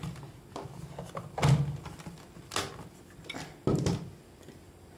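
Plastic knocks and clicks from a hand blender's motor unit being seated and handled on the chopper bowl's lid: four separate knocks, the loudest about one and a half seconds in, with the motor not yet running.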